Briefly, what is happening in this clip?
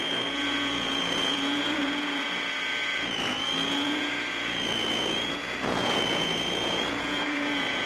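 Onboard sound of a radio-controlled model aircraft in flight: a loud, steady high-pitched motor whine with rushing air beneath it. The pitch dips briefly and climbs back several times as the throttle changes.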